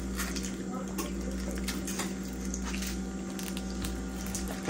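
Raw salmon skin being pulled away from the fillet by hand: soft wet squishing and light rustling with scattered small ticks, one sharper tick near the end, over a steady low hum.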